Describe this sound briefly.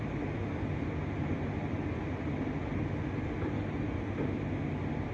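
Indian Railways passenger sleeper coaches rolling past a platform as the train pulls out: a steady rumble of wheels on the rails, growing slightly louder as it goes.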